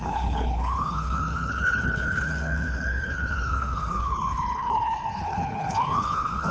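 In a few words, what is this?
siren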